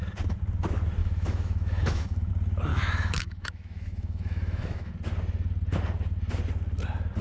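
Polaris Sportsman ATV engine idling steadily with a low pulsing hum. Over it come footsteps crunching in snow and twigs brushing past.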